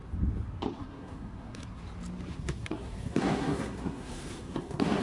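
Aerial fireworks going off. A low boom comes shortly after the start, then scattered sharp pops, then from about three seconds in a dense spray of rapid pops and crackles from the exploding shells.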